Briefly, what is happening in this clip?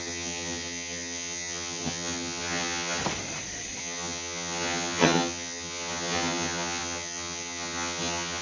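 Steady high-pitched drone of forest insects, with a few short knocks.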